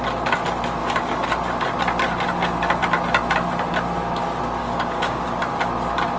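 Many small, irregular clicks and crackles of tape being handled and pressed down by hand on a fishing lure.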